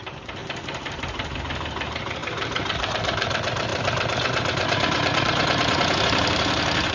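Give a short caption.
Wilesco D32 twin-cylinder model steam engine running under steam, a fast, even ticking chuff.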